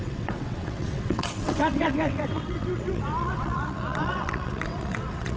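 A cricket bat strikes a tennis ball with a sharp crack about one and a half seconds in, among a few smaller knocks. Men's voices then shout for a couple of seconds over a steady outdoor crowd murmur.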